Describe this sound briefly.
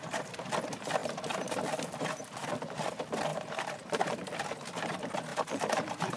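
Horse-drawn buggy on the move: a dense, steady rattle and clatter of the buggy's wheels and body, with the horse's hooves clip-clopping.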